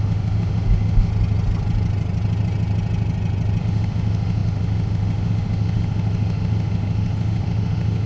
Soundscapes > Other
Moteur coccinelle - old car motor driving
Moteur de vieille voiture (coccinelle), Zoom H4 XY